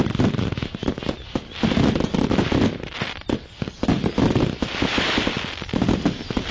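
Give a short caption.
Fireworks going off in a continuous barrage of rapid bangs packed closely together, with no pause.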